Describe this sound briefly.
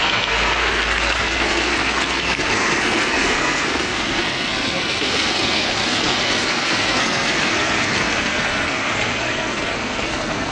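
OO gauge model trains running on the layout's track, a steady mechanical rattle and whirr of small wheels and motors.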